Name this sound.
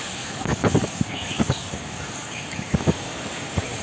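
landing net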